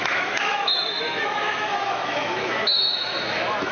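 Two short, high whistle blasts, the second one longer, about two seconds apart, typical of a referee's whistle, over the steady chatter of a crowd in a large gym hall. A few dull thuds from the wrestling mat.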